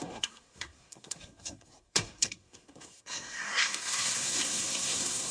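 Clicks and knocks of hands working at the water supply shut-off valves under a kitchen sink, with one sharp knock about one and a half seconds in. About three seconds in, the newly installed pull-down kitchen faucet is opened and water runs steadily into the steel sink, the first water through the new faucet.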